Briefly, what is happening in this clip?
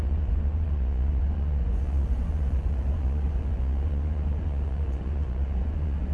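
Steady low hum and rumble of the cabin inside an N700A Shinkansen Green car, the train slowly moving or standing at a platform.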